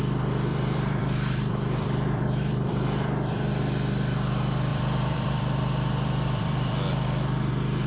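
Engine of a snow-clearing machine running at a steady speed, a constant low drone that holds without change.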